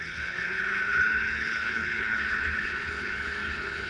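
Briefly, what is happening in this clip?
Snowmobile engine running at a steady high pitch under way across snow.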